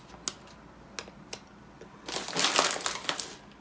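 Plastic bag of dried kidney beans crinkling loudly for about a second as it is picked up and handled, beginning about two seconds in. A few light clicks come before it.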